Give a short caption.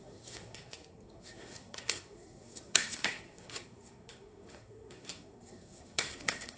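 Tarot cards being dealt from the deck and laid down on a table.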